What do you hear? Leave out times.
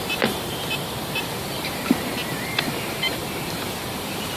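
Fisher F22 metal detector giving faint short beeps as its coil is swept over a target it reads as non-iron, with a few sharp clicks.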